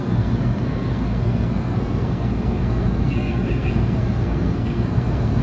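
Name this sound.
traffic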